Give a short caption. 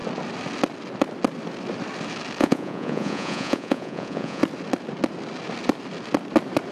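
Fireworks going off continuously.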